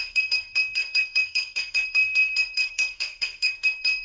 Sound effects > Other
Glass applause 8
applause, clinging, FR-AV2, glass, individual, person, Rode, single, solo-crowd, stemware, wine-glass, XY